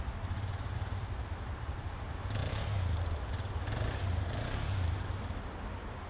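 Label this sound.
motorcycle engine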